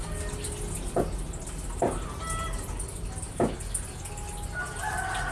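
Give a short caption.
Knife chopping on a cutting board.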